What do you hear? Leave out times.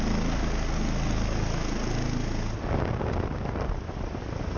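Rescue helicopter's rotor and turbine running steadily at a hover, heard at close range.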